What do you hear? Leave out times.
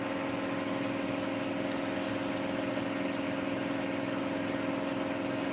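A steady machine hum at one constant pitch, holding an even level without change.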